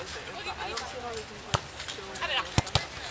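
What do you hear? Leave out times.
Beach volleyball play: a string of sharp slaps of hands striking the ball, with players' calls and shouts breaking in several times.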